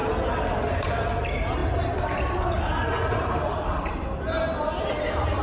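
Badminton rackets striking a shuttlecock: sharp cracks about a fifth of half a second in and just over half a second in, the second the loudest, with a few fainter hits after, over the steady din and voices of a large echoing sports hall.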